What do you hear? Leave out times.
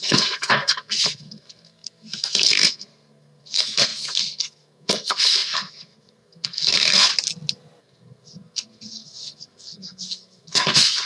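Double-sided score tape being pulled off its roll, torn and pressed down along the edges of a chipboard panel: a series of short, irregular ripping and rustling noises.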